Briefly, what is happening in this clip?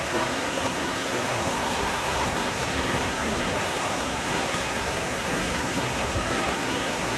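Water spilling steadily from a raised spa over its stacked-stone wall into a swimming pool, an even rushing splash.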